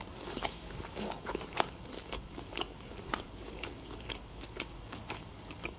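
Close-miked chewing of soft lokma dough balls: small wet mouth clicks and smacks, irregular, several a second.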